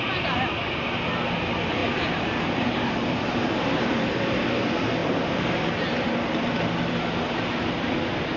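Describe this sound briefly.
Puyuma Express TEMU2000 electric train pulling into an underground platform.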